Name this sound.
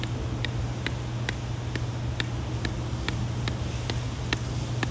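ticking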